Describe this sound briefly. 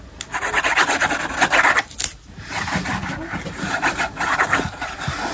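Tombow liquid glue bottle's applicator tip rubbed over cardstock in repeated strokes.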